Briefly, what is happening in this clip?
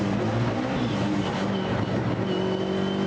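Alfa Romeo racing car's engine at racing speed.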